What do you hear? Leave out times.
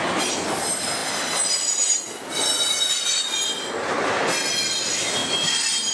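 Double-stack intermodal container cars rolling past close by.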